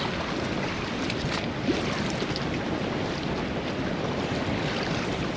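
Steady wind rushing over the microphone, with small waves lapping against the hull of a sailboat at anchor.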